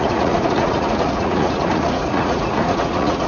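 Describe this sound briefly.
ZIL-157K six-cylinder petrol engine of a 1968 ZIL-157 KE army truck idling steadily, heard up close at the engine bay.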